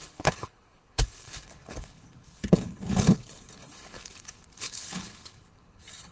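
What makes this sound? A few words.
pickaxe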